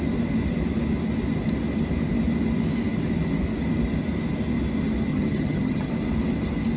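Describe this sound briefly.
Cabin noise of a Boeing 737-700 taxiing, its CFM56-7B turbofans giving a steady low rumble with a faint steady high whine.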